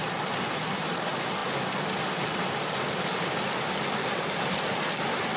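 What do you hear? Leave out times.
Combine harvester harvesting maize, with a towed cob-collecting cart working alongside: a loud, steady rushing machinery noise of engine and crop handling, with chaff blowing out.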